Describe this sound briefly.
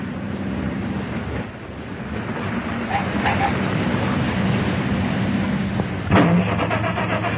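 A late-1930s sedan's engine running along a road.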